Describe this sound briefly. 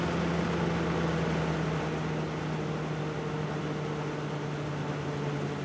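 Chevrolet Silverado 2500 pickup engine cranked on a portable jump starter's power.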